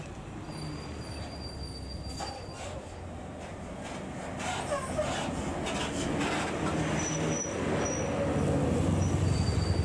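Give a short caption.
Large diesel tour bus working up a steep climb and passing close.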